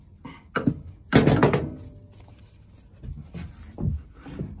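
Metallic knocks and clinks as the rear wheel spindle of a BMW G310GS is drawn out of the swingarm and the wheel is held by hand. The loudest is a clattering knock with a brief ring about one and a half seconds in, followed by a few fainter knocks.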